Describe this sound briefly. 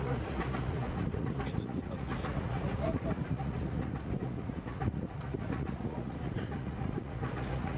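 A large engine running steadily: a continuous low drone with a faint constant higher tone over it.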